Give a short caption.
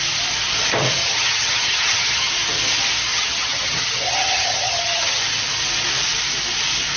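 Eggplant bharit sizzling on a hot black tawa while a metal spatula stirs and scrapes it across the pan.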